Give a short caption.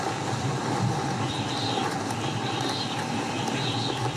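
Steady storm wind noise.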